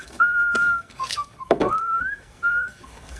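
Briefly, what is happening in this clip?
A person whistling a tune: a run of short, clear notes, some gliding up into the next, with a few knocks and rustles of things being handled.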